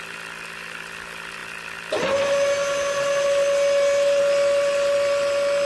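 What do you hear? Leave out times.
Small DC electric motors of a toy borewell and submersible-pump rig running with a steady whine, in separate stretches.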